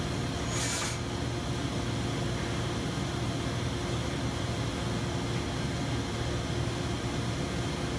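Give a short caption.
Matsuura MC-550VX CNC vertical mill running through a tool-change cycle, a steady machine hum.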